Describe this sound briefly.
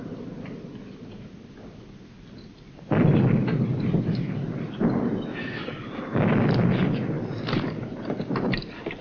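Artillery explosions heard from inside a dugout.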